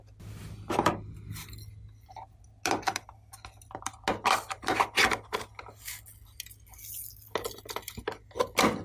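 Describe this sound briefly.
Hard plastic toy case being handled: scattered clicks and light rattles of its parts.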